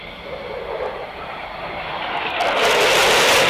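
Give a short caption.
F-16 fighter jet's engine roar during a flyby.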